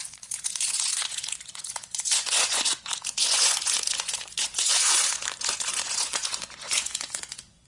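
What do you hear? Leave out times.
Foil wrapper of a baseball card pack being torn open and crinkled by hand.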